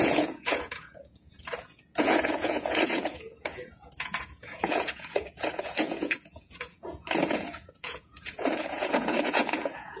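Foil-lined plastic snack bag crinkling in irregular bursts as a hand rummages inside it for the snack.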